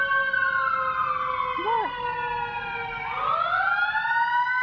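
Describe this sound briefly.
Several emergency-vehicle sirens wailing at once, their pitches rising and falling out of step with one another.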